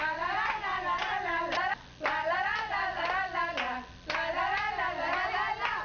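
Women's voices singing together in Spanish, with hand claps breaking in. The singing stops briefly about two seconds and four seconds in, between lines.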